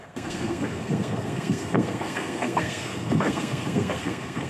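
Passenger train running along the line, heard from inside the coach: a loud steady rumble of the wheels with irregular clacks as they pass over rail joints. It starts suddenly about a third of a second in and cuts off abruptly near the end.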